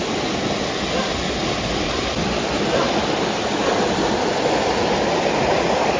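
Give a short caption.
Shallow river flowing over a rocky bed: a steady rush of rippling water, with a few short, faint high chirps.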